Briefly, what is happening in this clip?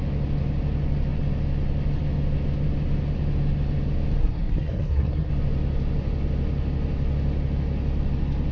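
Volvo B9TL double-decker bus's six-cylinder diesel engine running as the bus drives, heard from inside the upper deck as a steady drone.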